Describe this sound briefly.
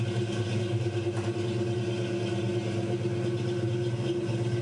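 A 1995 Mustang GT's 5.0 L (302) V8 breathing through Flowmaster mufflers is started. After a few faint clicks and a thin high tone.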